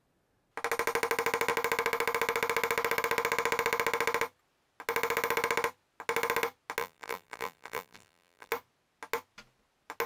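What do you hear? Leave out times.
Hammer blows driving a new bushing into the housing of an Ursus C-360 tractor's starter motor, with the old bushing used as a drift.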